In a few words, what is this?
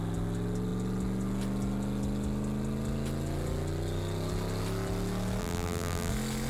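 car engine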